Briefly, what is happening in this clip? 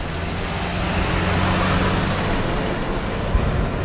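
Diesel tractor unit hauling a shipping container on a trailer drives past.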